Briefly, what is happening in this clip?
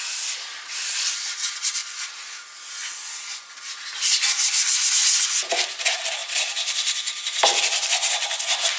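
Flat paintbrush bristles rubbing and scratching along bare pine wood as finish is brushed on, in uneven back-and-forth strokes.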